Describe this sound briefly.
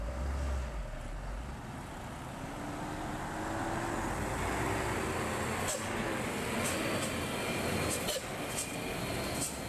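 Hino tanker trucks' diesel engines running as they pass slowly one after another.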